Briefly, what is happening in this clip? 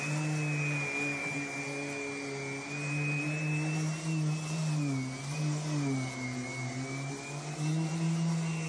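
Random orbital sander running on a wooden floor, with a vacuum dust-extraction hose drawing through it. It makes a steady motor hum and a high whine, and the pitch drifts gently up and down as it works.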